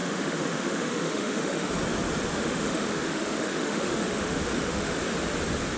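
Surf breaking on the beach: a steady, even wash of noise, with a low rumble joining about two seconds in.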